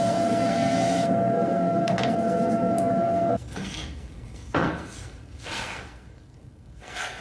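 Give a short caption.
Wide industrial belt sander running steadily with a walnut slab on its conveyor: a dense, even grinding noise carrying a steady hum and a higher whine.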